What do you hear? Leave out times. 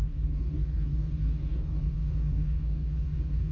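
1968 Camaro engine heard from inside the cabin, running at a steady low drone while cruising.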